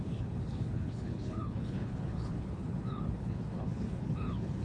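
Cruise ship's engines running with a steady low hum carried across the water, while a bird gives short chirps about every second or so.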